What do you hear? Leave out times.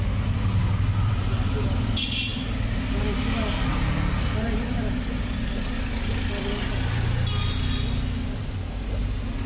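Steady rumble of road traffic with background voices, and brief horn toots a few times.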